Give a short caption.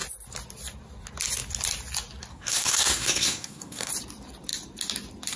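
Clear plastic bags around bundles of banknotes crinkling and rustling as they are handled and turned over, in irregular crackles that come and go.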